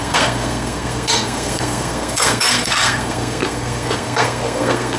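Dishes and utensils clinking and clacking: a string of separate sharp clicks, the loudest pair about two seconds in, over a low steady hum.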